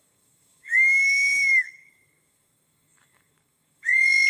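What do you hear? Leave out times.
Handmade wooden train whistle blown by mouth.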